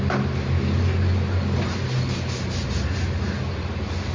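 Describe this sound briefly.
Towel rubbing as someone dries off.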